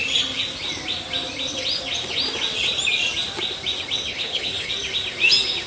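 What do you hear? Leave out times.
Pond-side outdoor ambience.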